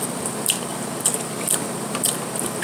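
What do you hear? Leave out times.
Close-up mouth sounds of a person eating.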